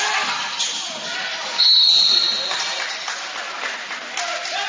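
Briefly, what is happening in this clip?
Indoor basketball game sounds echoing in a gym: a ball bouncing on the floor, with voices of players and spectators calling out.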